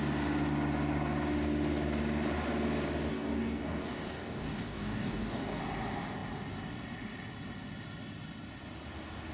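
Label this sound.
engine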